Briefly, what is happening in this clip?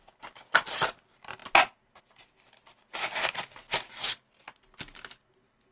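A cardboard trading-card blaster box being torn open by hand: clusters of short tearing and crinkling bursts.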